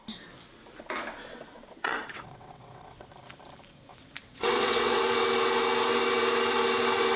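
A few quiet clicks and scrapes of a metal spoon on the meat grinder's tray, with one sharp knock about 2 seconds in. Then the KitchenAid stand mixer's motor switches on suddenly, driving the meat grinder attachment with a steady hum.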